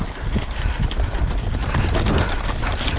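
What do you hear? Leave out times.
Mountain bike clattering down a rocky trail: tyres knocking over stone slabs and loose gravel.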